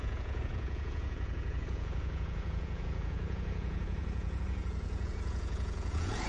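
Adventure motorcycle engine running steadily under way, with wind and tyre noise. About six seconds in, the engine note falls and rises again briefly.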